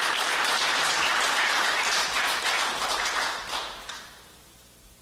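A small audience applauding, the clapping dying away about three and a half seconds in.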